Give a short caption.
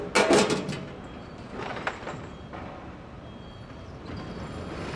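Construction site ambience.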